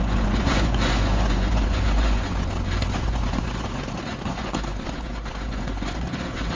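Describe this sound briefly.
Ground fountain firework spraying sparks: a steady hiss with many scattered sharp crackles, over a low rumble.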